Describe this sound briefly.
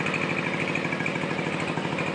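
Hitachi crawler excavator's diesel engine running steadily close by, with a fast, even chatter.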